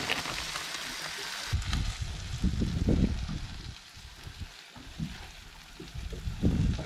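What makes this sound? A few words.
frying fish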